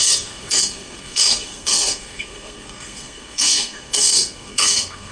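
Metal spatula scraping and stirring food around a steel kadhai, about two strokes a second, with a pause of a second or so near the middle.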